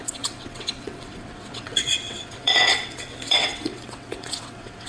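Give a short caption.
Metal fork and knife scraping and clinking against a ceramic plate as roast chicken is cut and picked off the bone, in irregular scattered bursts.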